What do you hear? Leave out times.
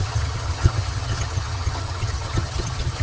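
Food sizzling steadily in a frying pan on the hob.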